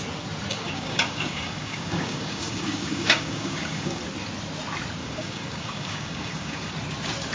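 Water sloshing and splashing softly in a metal basin as hands wash leafy greens, with two sharp clicks about a second and a half and three seconds in.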